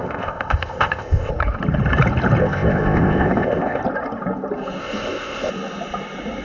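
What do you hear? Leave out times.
Scuba diver breathing through a regulator underwater: hissing inhalations alternate with longer, louder rushes of exhaled bubbles, in slow breath cycles.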